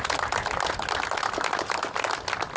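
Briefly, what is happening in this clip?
Audience applauding.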